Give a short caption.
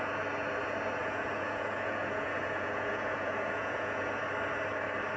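Handheld craft heat tool blowing steadily to dry water-based shimmer ink on vellum.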